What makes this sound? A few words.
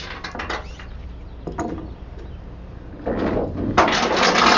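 chain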